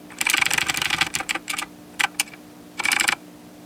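Computer keyboard keys tapped in a quick run of rapid strokes about half a second in, then two single taps, and another short quick run near three seconds. These are arrow-key presses stepping the cursor up through a menu.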